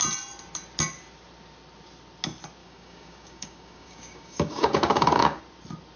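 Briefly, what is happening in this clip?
A fine-mesh sieve and a stainless steel mixing bowl clinking a few times as powdered sugar is poured in.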